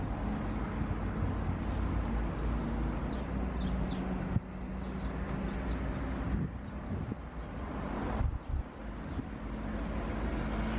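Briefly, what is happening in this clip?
Steady road noise of a moving double-decker bus and the city traffic around it, with the bus's engine humming underneath.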